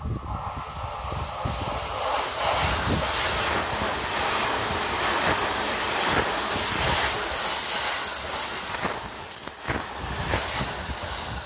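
Keiyo Line rapid electric train running through the station at speed without stopping: a rising rush of wheels on rail as the cars go past, with a thin high wheel squeal about halfway through. Low thumps near the end as the train draws away.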